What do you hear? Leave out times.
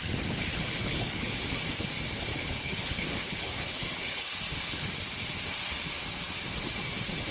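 Electric angle grinder running steadily, its grinding disc taking rust off the steel head of a ball pein hammer: a continuous grinding hiss over a steady motor whine.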